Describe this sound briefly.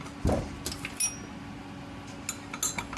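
Scattered metallic clinks and knocks from a Makita circular saw and an Allen key being handled while the blade bolt is loosened.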